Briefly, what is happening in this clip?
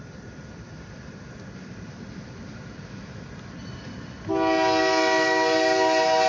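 Diesel locomotive's multi-note air horn sounding for the grade crossing as the train approaches.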